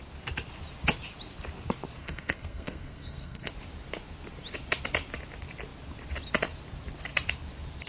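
Knife cutting and peeling a raw pumpkin: faint, irregular, crisp clicks as the blade goes through the firm rind and flesh.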